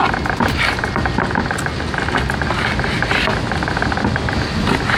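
Knife slicing a raw white fish fillet into strips on a wooden cutting board: irregular soft taps and clicks as the blade goes through the flesh and meets the board, a few of them sharper.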